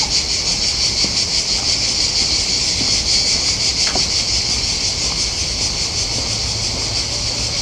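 Chorus of insects: a steady, high-pitched chirring with a fine rapid pulse that does not let up, over a faint low rumble.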